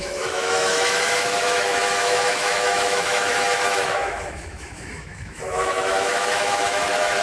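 The 1880 Train's steam locomotive whistle blows two long, steady blasts with a short break about four seconds in. The second blast is still sounding at the end.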